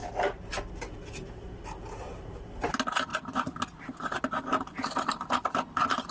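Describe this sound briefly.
Hard painted 3D-printed plastic armour pieces being handled, with scattered clicks, taps and rubbing as they are turned and fitted together.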